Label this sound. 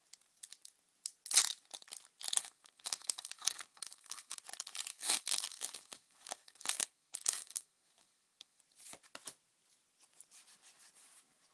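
booster pack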